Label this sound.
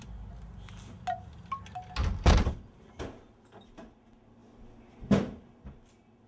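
wind chime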